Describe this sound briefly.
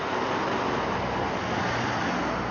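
Street traffic: motor vehicles passing.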